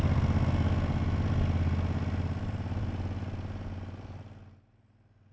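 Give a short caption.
Honda CX500 V-twin motorcycle engine running at low speed in slow town traffic.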